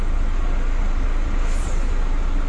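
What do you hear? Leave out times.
Volvo FH12 480's straight-six diesel engine and road noise, heard inside the cab at crawling speed.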